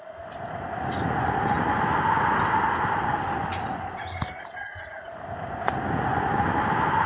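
Gusty tropical-storm wind rushing through palm and other trees, swelling, easing about halfway, then swelling again. A faint bird call sounds near the middle.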